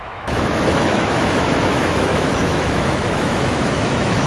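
Rushing white water of Skelwith Falls, a steady loud roar of water pouring over rock, starting abruptly about half a second in.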